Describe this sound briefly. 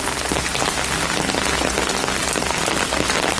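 Rain falling on stone steps and paving.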